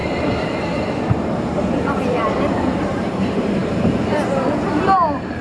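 Steady low rumble of a dark-ride boat gliding along its water channel, under a murmur of many people's voices. A short falling tone comes near the end.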